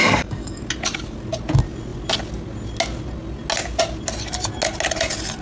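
Mixer grinder pulsed once, a loud whir of about half a second, grinding cashews in a short pulse so they don't turn oily. Then a metal spoon clinks and scrapes against a glass bowl in a run of light taps as the ground cashew is spooned in.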